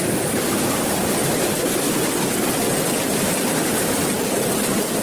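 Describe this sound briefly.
Waterfall and stream water rushing steadily over rock.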